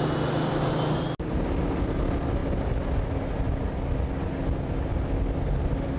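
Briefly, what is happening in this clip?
Cars driving at highway speed, heard from inside a moving car: a steady engine drone over road noise.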